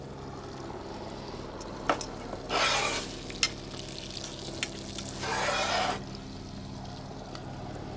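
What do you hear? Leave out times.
Ooni Koda 12 gas pizza oven's burner running on low with a steady hum, and butter sizzling in the steak pan inside.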